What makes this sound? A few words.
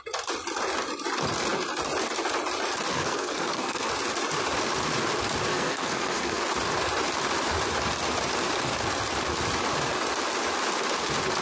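rain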